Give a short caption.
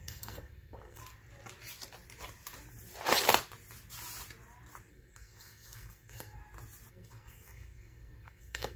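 Paper handling in a handmade spiral-bound paper journal: pages, envelopes and picture cards being lifted, flipped and slid, in light rustles and clicks.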